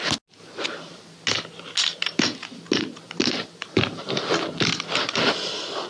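Irregular sharp knocks and clicks of small objects being handled and set down on a carpet by hand, about two a second, after a brief dropout under half a second in.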